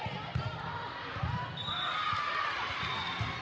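Volleyball rally in a gym: a sharp smack of the ball about half a second in, then players and spectators shouting from about one and a half seconds in, with a short high whistle blast from the referee as the point ends.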